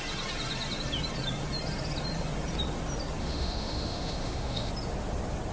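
Outdoor ambience: small birds chirping, with short high chirps and a couple of quick trills, over a soft steady background hiss.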